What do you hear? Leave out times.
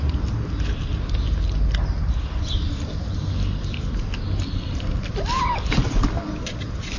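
Cats eating wet food from a plate, with small chewing and smacking clicks over a steady low background rumble.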